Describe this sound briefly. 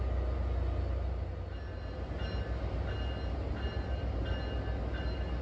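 NJ Transit diesel locomotives idling at a platform with a steady low hum.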